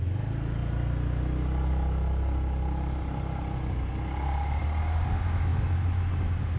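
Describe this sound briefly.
Motorbike engine running under way, heard from the back seat, with wind buffeting the microphone.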